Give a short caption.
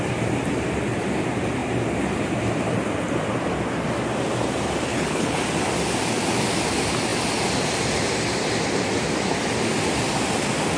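Steady rush of turbulent river water surging through a dam, with wind on the microphone.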